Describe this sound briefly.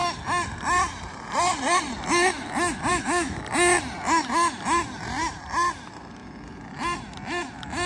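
The small two-stroke nitro engine of a Kyosho Inferno NEO ST 3.0 RC truggy, revving in quick repeated throttle blips, its pitch rising and falling as the car accelerates and slows.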